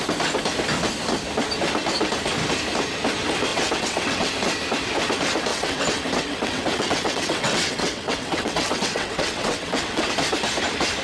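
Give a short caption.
A freight train of Taki 1900 cement tank wagons rolls past at close range, its wheels clacking steadily over the rail joints. The pair of ED45 electric locomotives at its head passes first and is loudest.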